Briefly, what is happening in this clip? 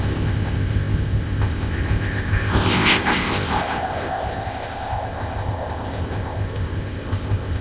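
Freight train of tank cars rolling past: a steady low rumble with the wheels clicking over the rails.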